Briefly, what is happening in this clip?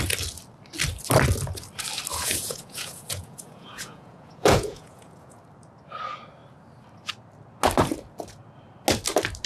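Hand demolition of a concrete sidewalk with a sledgehammer and crowbar: a series of sharp, cracking impacts of steel on concrete.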